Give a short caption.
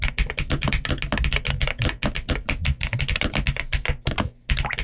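Continuous typing on an AK820 Max mechanical keyboard with an FR4 plate, Avocado linear switches and dye-sub PBT Cherry-profile keycaps: a dense, fast run of keystrokes broken by a few short pauses, heard close up.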